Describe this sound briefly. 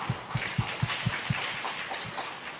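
Audience applauding in a hall.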